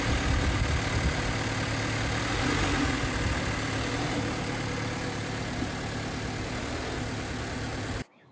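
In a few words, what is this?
car engine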